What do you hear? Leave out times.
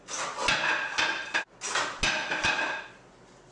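Hand saw cutting thin wood strips in a plastic miter box: irregular strokes, each starting with a sharp knock and trailing off with the metal blade ringing.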